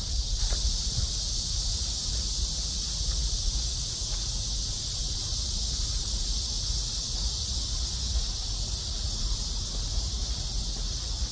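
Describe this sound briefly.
Steady, high-pitched chorus of insects, unbroken throughout. Faint footsteps on a path sound beneath it.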